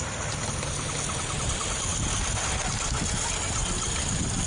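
Small live-steam model locomotive running past, its exhaust chuffing rapidly with light, evenly spaced clicking, growing louder as it comes close about halfway through.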